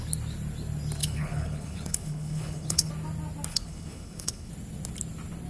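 Water drops falling one at a time into a shallow, stony puddle, each landing as a sharp, high plink about once a second, over a steady low hum.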